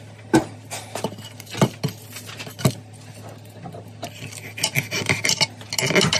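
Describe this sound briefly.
A knife scraping the scales off a whole fish, a rough rasping run of strokes, with sharp knocks of the blade and the fish against the counter.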